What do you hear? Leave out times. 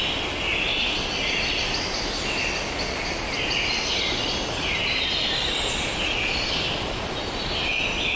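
Meadow birdsong: several small birds singing and chirping, their short high calls overlapping without a break, over a soft steady hiss of outdoor ambience.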